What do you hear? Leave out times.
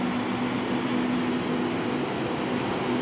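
A Scania diesel city bus heard from inside the passenger cabin.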